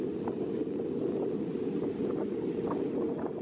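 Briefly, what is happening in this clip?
Wind buffeting the microphone in a steady low rumble over ocean surf washing onto the beach.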